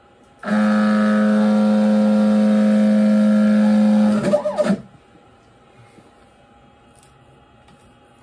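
X-Carve CNC stepper motors whining steadily as the Z axis drives the bit down during a Z-probe routine. About four seconds in, the pitch wavers briefly as the bit touches the probe plate and backs off, then the whine cuts off suddenly.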